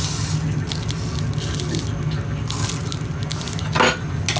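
Mustard seeds sizzling in hot oil in a pan: a steady hiss with small scattered crackles, and one louder sharp crack about four seconds in.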